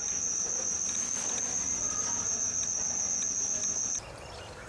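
Crickets chirring steadily at a high pitch, cutting off suddenly about four seconds in, leaving a quieter background.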